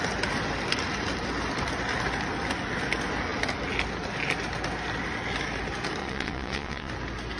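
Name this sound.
toy train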